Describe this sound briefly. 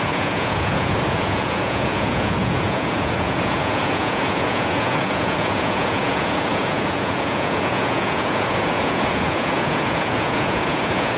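Heavy rain pouring steadily in strong wind, a dense even hiss, with a few brief low gusts.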